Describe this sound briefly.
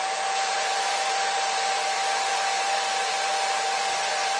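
Handheld hair dryer switched on with a click, its motor whine rising as it spins up.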